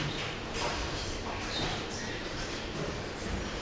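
Classroom background noise: faint irregular rustling and shuffling, with low indistinct voices.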